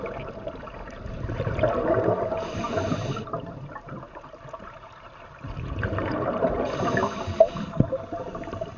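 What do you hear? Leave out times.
Scuba breathing heard underwater.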